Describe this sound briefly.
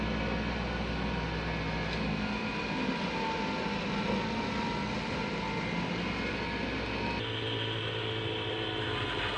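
Iseki compact tractor's engine running steadily under load while its front-mounted snow blower chews through and throws snow.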